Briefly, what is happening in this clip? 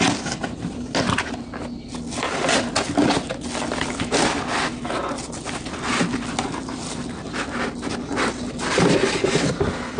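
Unboxing handling noise: a plastic wrapping bag crinkling, paper pages and moulded pulp packaging rustling, with scattered knocks.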